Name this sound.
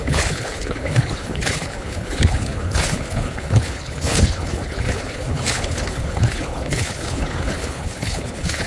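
water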